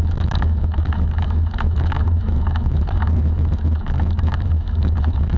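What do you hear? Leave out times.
Steady low rumble of a bike rolling fast over a dirt and gravel forest track, with wind buffeting the handlebar camera's microphone. Scattered small clicks and rattles from the bike run through it.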